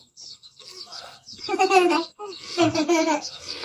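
Birds chirping, a quick run of short, high, falling chirps, with two louder, lower calls about two and three seconds in.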